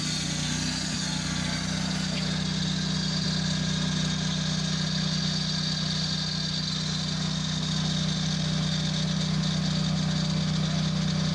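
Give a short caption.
Lucas Mill portable sawmill's engine running steadily under load as its blade saws along a log, with a steady high whine over the engine note.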